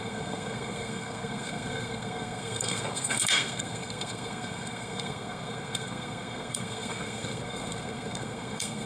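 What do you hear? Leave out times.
Metal dissecting scissors snipping through a preserved rat's abdominal wall. About half a dozen sharp, scattered clicks of the blades and instruments are heard.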